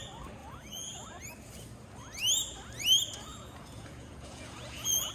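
Guinea pig wheeking: short, high squealing calls that rise sharply in pitch, coming in small clusters, loudest about three seconds in.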